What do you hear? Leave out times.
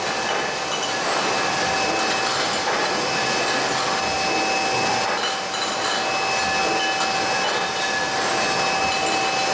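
Wine bottling line running: empty glass wine bottles clink and knock against each other on a steel conveyor, with many small clatters, over the steady hum and whine of the rotary filling machine.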